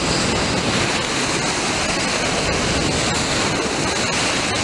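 Ocean surf: a broken wave's whitewater washing in around a pile of sand in the shallows, a loud, steady rush of foaming water.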